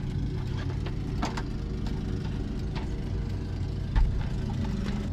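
An engine idling with a steady low hum, with a few light plastic clicks and knocks as a dashboard trim panel is handled and lifted away.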